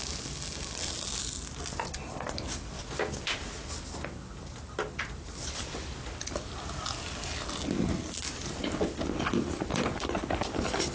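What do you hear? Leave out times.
Close-miked eating sounds: a soft cupcake taken from a wooden spoon and chewed, with many short, sharp mouth clicks and smacks at irregular intervals.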